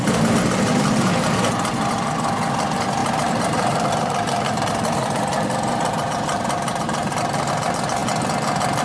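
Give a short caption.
Old motorcycle engines idling.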